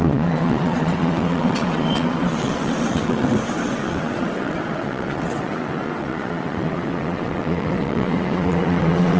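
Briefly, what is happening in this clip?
NJ Transit Multilevel bilevel passenger coaches rolling past, their wheels clicking over the rail joints.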